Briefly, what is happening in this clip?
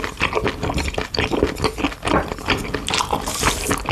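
Close-miked chewing and biting of nakgopsae, a spicy octopus, beef tripe and shrimp stew: a dense run of small wet clicks and crunches.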